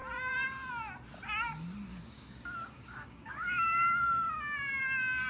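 Pug whining in a series of high-pitched, gliding whines, one short and wavering, the longest starting about three and a half seconds in; the owner takes it as the dog wanting to come up on the bed.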